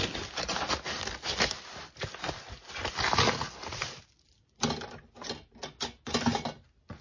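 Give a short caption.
A padded paper mailer being cut open.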